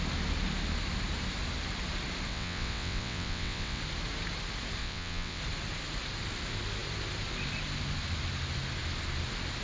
Sec., Fuxing S. Rd., Da’an Dist., Taipei City - Face fountain
Face fountain, busy traffic
Taipei City, Taiwan, 17 July